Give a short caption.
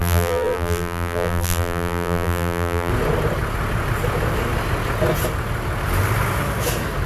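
Heavy diesel engine of earthmoving machinery working.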